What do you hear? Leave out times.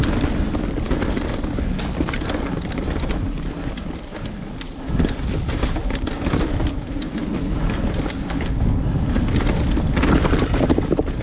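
Santa Cruz Nomad mountain bike descending a rocky dirt trail, heard through an action camera's microphone: wind buffeting the mic and tyres rumbling over dirt and rock, with frequent knocks and rattles from the bike as it hits rocks.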